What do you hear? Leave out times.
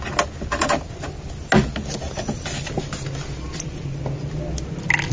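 Scattered light clicks and knocks of rusty iron pincers being handled and set in a plastic bowl.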